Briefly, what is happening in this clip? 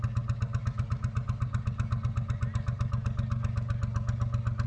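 Kromhout single-cylinder hot bulb engine running with a steady, fast, even chugging beat.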